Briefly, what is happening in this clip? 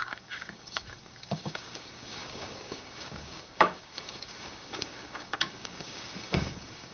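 Scattered clicks and knocks of small metal throttle-linkage parts being handled and worked by hand, as the greased ball sockets are fitted and snapped back onto their ball joints.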